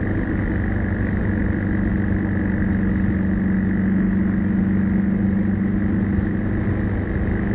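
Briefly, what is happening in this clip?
BMW R1250GS Adventure's boxer-twin engine running as the motorcycle rides along at road speed, mixed with steady wind and road noise on the front-mounted camera's microphone.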